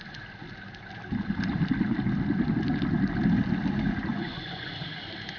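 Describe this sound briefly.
Scuba diver breathing through a regulator underwater: a short hiss on each inhale.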